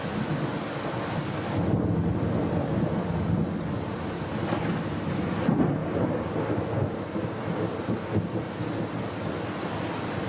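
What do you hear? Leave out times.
Heavy rain pouring steadily in a severe thunderstorm.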